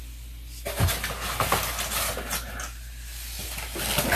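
Cardboard toy boxes being handled: one thump about a second in as a box is set down, then a few light knocks and rustles of packaging, over a low steady hum.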